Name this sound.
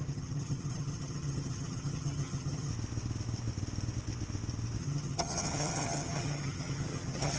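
snowmobile engine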